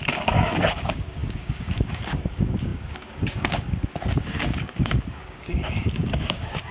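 Scissors slitting the packing tape along a cardboard box's seam, with irregular scraping, clicks and the rustle of tape and cardboard.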